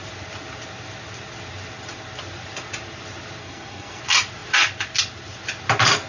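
A handful of sharp taps and crinkles from a foam wall-panel piece being handled and pressed onto the wall, starting a little past halfway, over a low steady hum.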